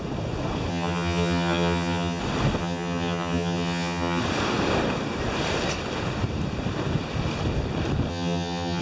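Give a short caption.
Ocean surf breaking and washing in, with wind buffeting the microphone.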